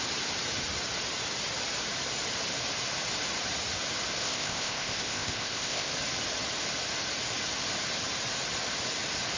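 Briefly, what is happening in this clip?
Waterfall spilling in several streams over rock steps into a pool: a steady, unbroken rush of falling water.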